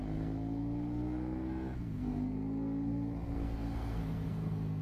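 KTM 1290 Super Duke R's V-twin engine pulling through a bend, heard from the rider's helmet. The revs climb slowly, dip sharply about two seconds in, then build again and hold steady.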